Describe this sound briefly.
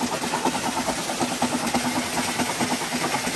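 Belt-driven flywheel rig running steadily: an electric motor turning a heavy flywheel and alternator through V-belts, with a steady hum. An electric centrifugal water pump runs alongside, with water gushing from its outlet.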